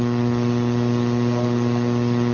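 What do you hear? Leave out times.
Steady electrical mains hum: a low, unchanging hum with a ladder of evenly spaced overtones.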